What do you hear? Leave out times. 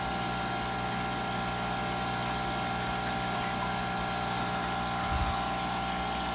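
Steady electric hum of an aquarium air pump running.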